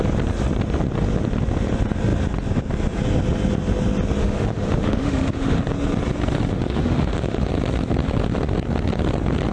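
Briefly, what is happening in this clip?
Single-cylinder engine of a KTM Duke motorcycle heard from the rider's seat.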